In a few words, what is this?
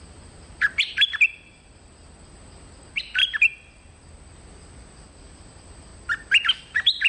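bulbul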